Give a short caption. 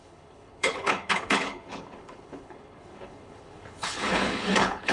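Metal work stop being fitted to the work stop bar of a Castle 110 pocket cutter.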